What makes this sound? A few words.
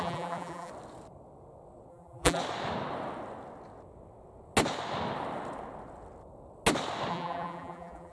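rifle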